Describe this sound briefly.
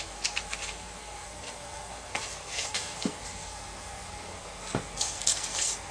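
Small seashells clicking and tapping against one another and the canvas as they are picked up and set in place: irregular light clicks coming in small clusters, over a faint steady hum.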